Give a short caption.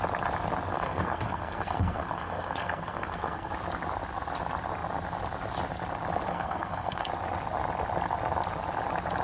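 Chicken curry simmering in a pan with a steady bubbling.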